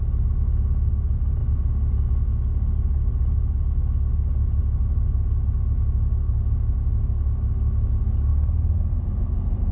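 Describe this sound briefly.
Tecnam P2002JF's Rotax 912 four-cylinder engine and propeller running steadily, heard from inside the cabin.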